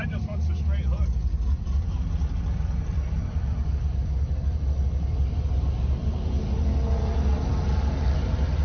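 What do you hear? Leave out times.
Chevrolet Gen V L83 5.3-litre V8 in a 1972 Mazda RX-2 idling steadily, heard from inside the cabin.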